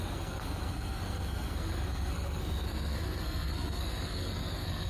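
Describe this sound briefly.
Volvo Penta dosing unit's electric pump running steadily on bench power, a continuous low hum.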